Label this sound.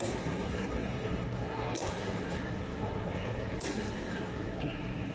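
marching footsteps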